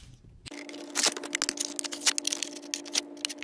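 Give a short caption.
Hot Wheels packaging being handled and torn open.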